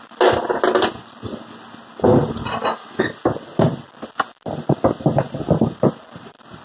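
Irregular clicks and knocks: a cluster about half a second in, a louder knock a little before the middle, then a run of quick taps.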